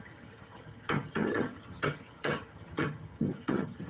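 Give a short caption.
A slotted metal spatula knocking and scraping against a nonstick frying pan as the food is stirred.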